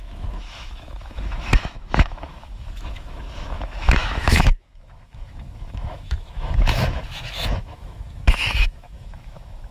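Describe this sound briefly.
Paddling a stand-up paddleboard.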